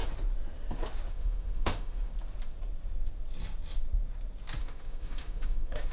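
Handling noise as a cheesecloth-covered tray of fruit slices is lifted onto a hanging drying rack: a few short, irregular rustles and soft knocks over a steady low hum.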